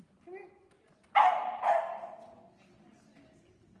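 A dog barking twice in quick succession, loud, about one and a half seconds in.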